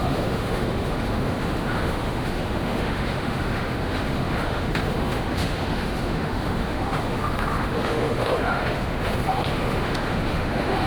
THSR Taichung Station, Taiwan - In the station lobby
In the station lobby